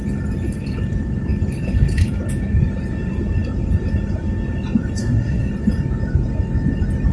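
Airliner cabin noise in the climb after take-off: a steady low engine rumble with a thin steady whine above it, and a few faint clicks.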